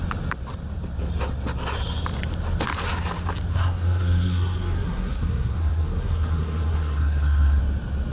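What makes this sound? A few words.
cement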